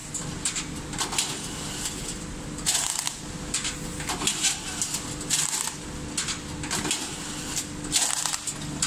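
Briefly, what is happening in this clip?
Signode semi-automatic strapping machine running: a steady motor hum under repeated sharp clicks and clacks as it feeds, tensions, seals and cuts strap around cardboard boxes.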